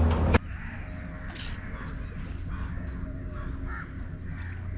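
A loud rush of small fish tipped out of a bucket onto a plastic sheet, cut off abruptly less than half a second in. Then short bird calls repeat every second or so over a low steady hum.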